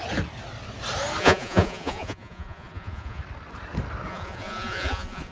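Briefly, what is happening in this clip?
Traxxas Maxx RC monster truck's brushless electric motor whining as it revs up and down, with a few sharp knocks.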